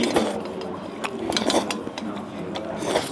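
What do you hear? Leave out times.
A person eating soup from a stainless-steel bowl: several short slurps with chewing, and chopsticks clicking against the bowl.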